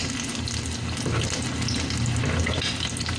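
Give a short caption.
Egg sizzling as it fries in a small frying pan, with a metal spoon clicking and scraping against the pan as it is stirred into scrambled egg.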